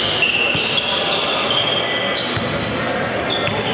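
Basketball game on a gym court: the ball knocking on the hardwood, sneakers squeaking in short high squeals, and a steady hum of crowd and player voices.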